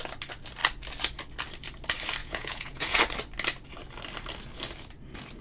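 Foil booster-pack wrapper crinkling and tearing as it is ripped open, a dense run of crackles with a few louder ones around two and three seconds in.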